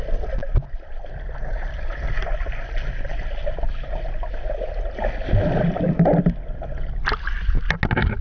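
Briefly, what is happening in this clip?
Muffled rushing and bubbling water heard through a camera submerged in a swimming pool, with churning air bubbles.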